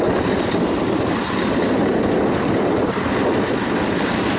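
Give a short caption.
Heavy truck driving past on a motorway, with engine rumble and tyre noise amid other traffic.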